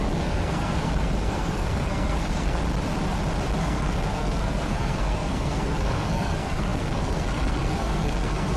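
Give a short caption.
Steady, loud road and engine noise of a vehicle driving at highway speed through a road tunnel, heard from inside the vehicle.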